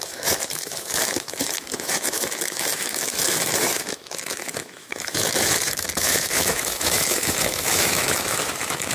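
Packaging crinkling and rustling as it is handled, with two short breaks about three and a half and four and a half seconds in.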